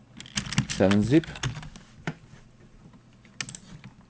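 Computer keyboard typing: a quick run of keystrokes shortly after the start, a single keystroke later, and a few more clicks near the end.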